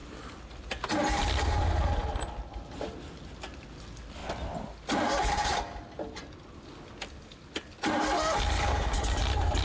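The engine of a trailer-mounted high-pressure drain jetter being started: two tries that sputter and die, then on a third it catches about seven and a half seconds in, revs up and settles into steady running.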